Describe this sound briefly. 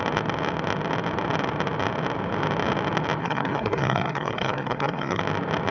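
Steady drone of airflow and engines inside the boom operator's pod of a KC-135 Stratotanker in flight, a constant rushing noise with a faint steady hum in it.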